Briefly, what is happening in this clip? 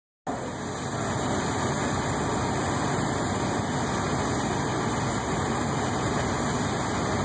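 Heavy diesel engines running steadily at a constant rumble: the mobile cranes and semi truck idling during a tank lift.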